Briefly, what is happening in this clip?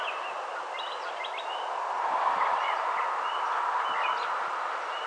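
Dusk outdoor ambience.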